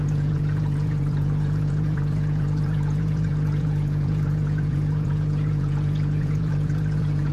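Water trickling and splashing steadily into a raised garden koi pond, with a steady low hum beneath it.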